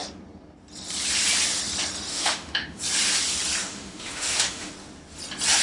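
Shredded paper packing rustling and crackling as hands dig through it in a cardboard box, in several stretches of a second or so each.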